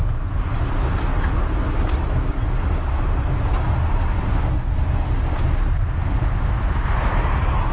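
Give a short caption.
Wind rushing over the microphone of a road bike ride, a constant deep rumble.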